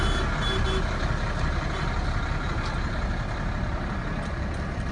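Large bus engine running with a steady low rumble close by, with a few short high beeps in the first second.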